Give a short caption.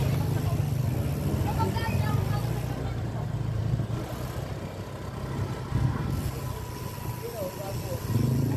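Motor scooter engine running at low speed just ahead in street traffic.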